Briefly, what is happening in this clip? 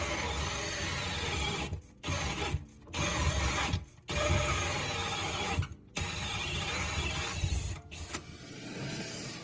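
Cordless drill spinning a hole saw through a cabinet panel, stopping and restarting several times in short runs.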